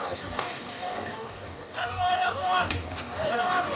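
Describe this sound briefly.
Field hockey players shouting calls to one another on the pitch in high, raised voices, with several sharp clacks of sticks hitting the ball.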